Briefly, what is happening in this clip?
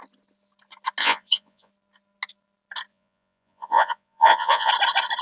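Short scratching and tapping sounds of pencil and hand tools marking out a pine board on a wooden workbench, coming in irregular bursts with pauses between them.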